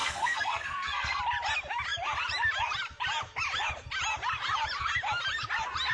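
Dogs fighting a mongoose: a rapid, unbroken stream of high-pitched yips and squeals, many overlapping.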